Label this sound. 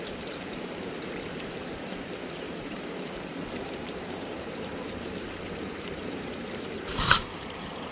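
ambience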